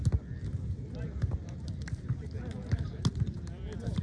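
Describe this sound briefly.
Beach volleyball play: a scatter of sharp slaps of hands striking the ball.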